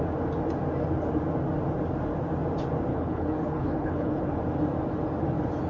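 Steady cabin drone of a Boeing 737-800 in flight, its CFM56 jet engines and the airflow over the fuselage heard from a window seat inside the cabin, with a faint hum of a few low tones.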